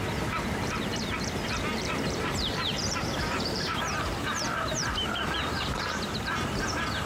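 A chorus of many birds calling at once: short calls repeated over and over by several birds overlapping, with quick falling whistles and chirps above them.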